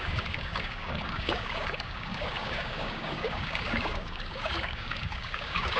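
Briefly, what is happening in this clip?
River water lapping and sloshing against shoreline rocks, with small splashes as hands move in the shallow water.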